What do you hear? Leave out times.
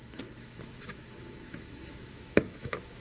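Plastic fog-light grille being pressed into the front bumper by hand, its clips clicking into place.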